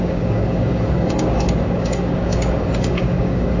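Typing on a computer keyboard: a few scattered keystrokes in two short runs, one in the middle and one shortly after, over a low steady hum.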